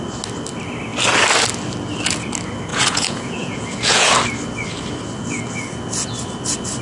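Hand tools working on a lithium-ion battery's casing: two short scraping noises, about a second and a half and three and a half seconds in, with scattered small clicks. Faint birds chirp in the background.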